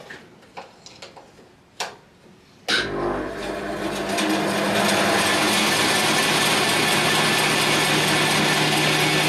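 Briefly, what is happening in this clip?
A few knocks and clicks.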